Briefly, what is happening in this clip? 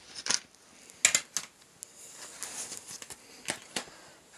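Plastic CD jewel cases being handled and set down on a stack: scattered clicks and clacks with light rustling.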